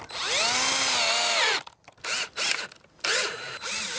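Black+Decker 18V cordless drill driving screws into wooden posts: a long run of motor whine that rises and falls in pitch, a few short trigger bursts about two seconds in, and another run near the end.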